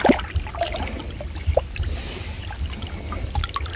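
Water splashing and trickling as a man wades chest-deep in a muddy canal and lifts a gill net by hand, with a louder splash just after the start.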